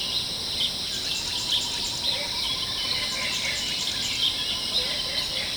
種瓜路4-2號, TaoMi Li, Puli Township - Early morning
Crowing sounds, Bird calls, Early morning
Zoom H2n MS+XY